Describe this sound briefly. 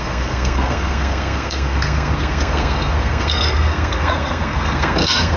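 Kitchen sounds of eggs frying in a pan on a gas stove, with scattered clinks and knocks of dishes and utensils.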